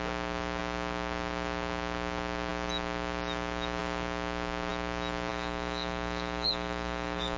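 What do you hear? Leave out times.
A steady electrical hum that does not change.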